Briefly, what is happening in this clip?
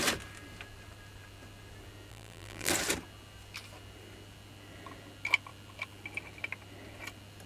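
Parts of a disassembled Makita hammer drill, plastic housings, armature and cord, handled on a workbench: scattered clicks, knocks and short rattles.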